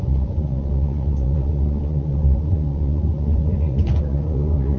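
Steady low background rumble of room tone, with a few faint clicks about four seconds in.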